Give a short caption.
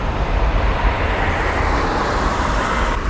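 Street traffic: several cars passing one after another, each swelling up and fading away.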